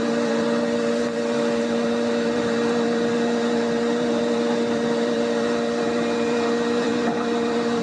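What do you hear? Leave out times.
Woodworking jointer (surface planer) running with a steady hum.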